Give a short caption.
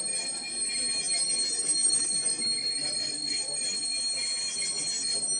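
Sound module of a Gauge 1 model of the Prussian T 9.3 (class 91.3-18) tank locomotive, playing steam-engine chuffs through its loudspeaker.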